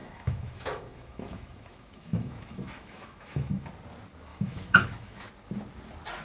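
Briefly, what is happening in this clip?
Irregular footsteps and knocks in a narrow steel compartment.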